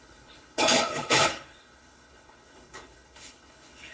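Metal lid of an enamelware water-bath canner clanking twice against the pot about a second in, with a short ring, then a light knock.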